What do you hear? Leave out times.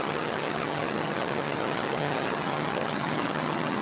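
High Falls waterfall on the Little River: a steady, even rush of falling water.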